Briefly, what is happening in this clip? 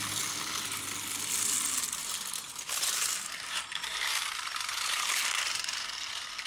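Motorised toy dinosaur truck driving over plastic track pieces.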